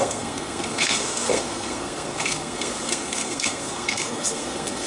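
A few light clicks and taps from hands handling and picking at the edge of a freshly moulded fibreglass propeller duct. The sharpest click comes about three and a half seconds in.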